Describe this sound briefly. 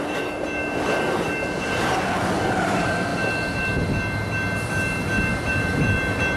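Amtrak Pacific Surfliner train passing close by, its wheels clattering over the rails.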